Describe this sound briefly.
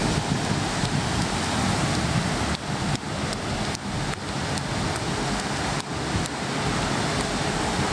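Steady rushing noise of wind buffeting the microphone, mixed with the wash of surf on the shore.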